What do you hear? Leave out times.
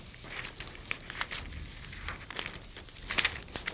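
Thin Bible pages being leafed through by hand.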